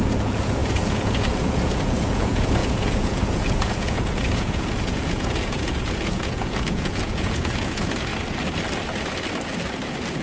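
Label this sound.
ambient noise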